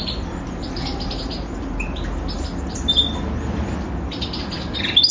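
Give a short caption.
European goldfinches chirping, the begging of nestlings being fed by their mother.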